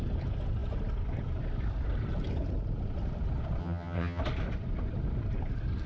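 Steady low rumbling wind noise buffeting the microphone on an open boat, with a couple of faint knocks about four seconds in.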